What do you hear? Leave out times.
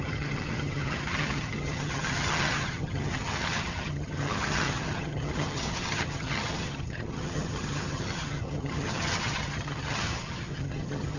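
Wind buffeting the microphone of a camera carried by a skier going downhill, a steady low rumble.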